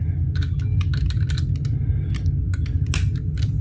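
Plastic snap-connector circuit pieces being handled and pressed onto a plastic base grid: a run of small irregular clicks, with one sharper snap about three seconds in.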